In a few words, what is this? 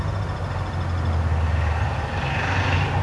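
motorcycle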